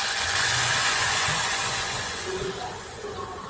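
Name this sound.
sizzling water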